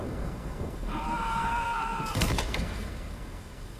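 Heavy rain with low rumbling thunder. About a second in, a steady high pitched tone sounds for roughly a second, then a sharp crack of thunder hits about two and a half seconds in.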